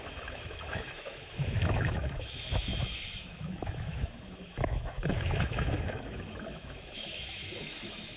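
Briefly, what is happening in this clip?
Scuba regulator breathing heard underwater.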